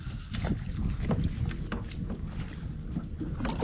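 Low wind rumble on the microphone, with scattered faint clicks and ticks.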